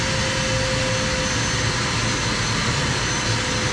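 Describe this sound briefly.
Wet/dry vacuum running steadily with a whining motor, its hose nozzle sucking water out of a steel boat's bilge.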